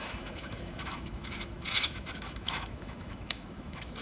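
Lew's Mach 2 baitcasting reel being put back together by hand: faint rubbing and fiddling as the side plate is fitted back on, with a few small clicks, the sharpest near the end.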